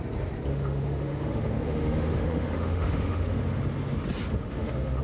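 Heavy truck's Detroit diesel engine pulling under load, with a high whine that rises in pitch. About four seconds in the whine cuts off and the engine note dips briefly, with a short hiss, as for a gear change, and then the engine picks up again.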